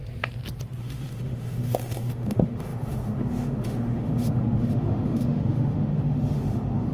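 Phone handling noise: a few knocks and scrapes as the phone is moved and set down on the ground, then a low steady rumble.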